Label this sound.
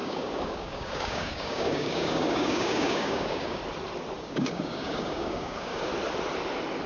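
surf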